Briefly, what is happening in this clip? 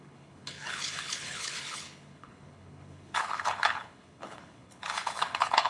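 Wire balloon whisk beating a runny pecan pie filling in a stainless steel bowl, the wires rattling and scraping against the metal. It starts as a steady stretch of whisking.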